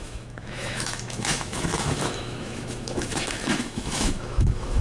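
Plastic wrapping on a new paperback book crinkling and crackling as it is handled and pulled open by hand, in quick irregular clicks and rustles, with a couple of dull thumps near the end.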